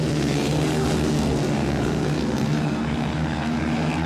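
Several 500 cc single-cylinder grasstrack solo motorcycles racing, their engines loud and steady.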